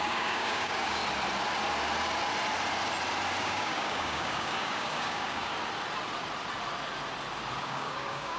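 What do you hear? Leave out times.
City-bus diesel engine of an NJ Transit NABI 40-SFW running in street traffic.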